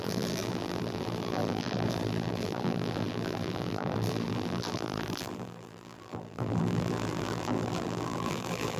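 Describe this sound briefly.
Scattered knocks and bumps of equipment being handled over a steady background hum.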